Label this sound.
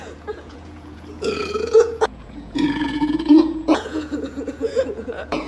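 burp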